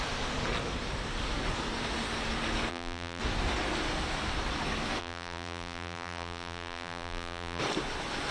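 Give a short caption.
Outboard-powered boats running at speed through rough inlet water.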